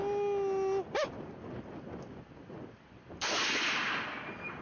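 A single rifle shot from a 6.5 Creedmoor about three and a half seconds in, with a short ringing tail. Before it comes a loud held call lasting about a second that ends in a short sharp yelp.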